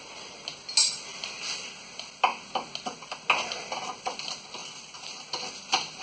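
Hand tools giving scattered light metallic clicks and clinks, a few sharper taps about two seconds in and near the end.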